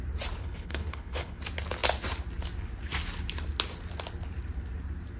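Clear blue slime with small beads squeezed and stretched by hand: sticky squishing with a dense run of irregular crackling clicks and pops, the sharpest about two seconds in.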